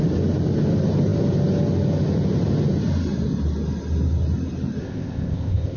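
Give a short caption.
City bus with a Weichai compressed-natural-gas engine pulling away and accelerating, heard from inside the cabin.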